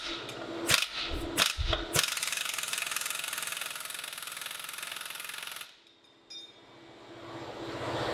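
Air impact wrench hammering on a nut, first in several short bursts, then in one run of about three and a half seconds that cuts off suddenly. A steady machine hum then builds up.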